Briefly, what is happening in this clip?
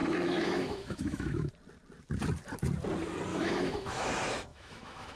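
Sound-designed giant ground sloth (Megatherium) voice, assembled from bear, moose and monster sound-library calls: a series of roars of varying length with short gaps between them.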